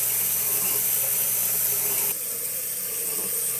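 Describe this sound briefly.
Bathroom sink faucet left running into the basin, a steady rush of water.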